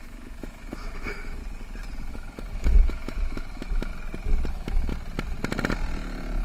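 Mountain bike descending a rough forest trail, heard from a camera on the rider: a regular light ticking with low wind thumps on the microphone, and a short burst of rattling about five seconds in.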